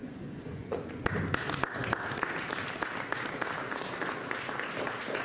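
Audience applauding, the clapping starting about half a second in and then carrying on steadily.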